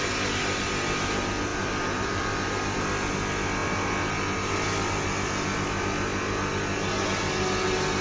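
Workshop machinery running with a steady electric-motor hum and whir, unchanging throughout.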